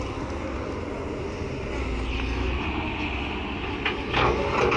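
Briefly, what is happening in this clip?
Kobelco SK200 hydraulic excavator's diesel engine running steadily under load.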